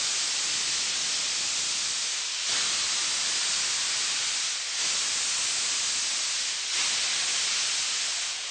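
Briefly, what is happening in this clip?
Ex-South Australian Railways broad-gauge steam locomotive moving off with its cylinder drain cocks open: a loud, steady hiss of escaping steam.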